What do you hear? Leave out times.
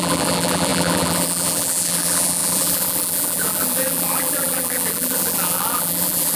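Two-stage reciprocating air compressor, belt-driven by an electric motor, running steadily with a loud, even hum.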